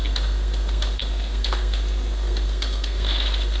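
Computer keyboard being typed on: faint, irregularly spaced key clicks, over a steady low hum.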